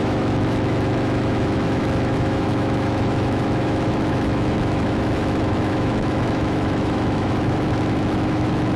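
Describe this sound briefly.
Vehicle engine running loudly under way, its pitch climbing slowly.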